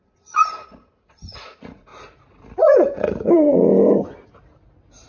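Siberian husky vocalizing while begging for an egg treat: a sharp high yip about half a second in, then a louder drawn-out call that falls in pitch and is held for about a second and a half, typical husky 'talking'.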